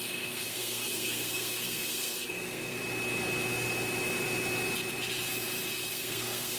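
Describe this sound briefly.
Belt sander running steadily with a high whine, its sanding belt grinding a wooden knife-handle block held against it.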